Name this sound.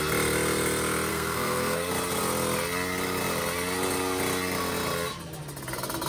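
motorcycle engine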